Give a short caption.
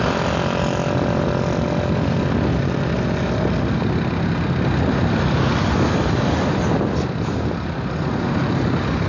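A motorcycle engine running while riding at road speed, with wind rushing over the microphone. The engine note rises and falls with the throttle.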